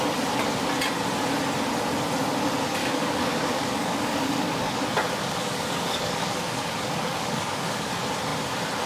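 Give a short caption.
Battered mushroom pieces deep-frying in a wok of hot oil: a steady sizzle and bubbling, with a metal spatula stirring and now and then clicking against the wok.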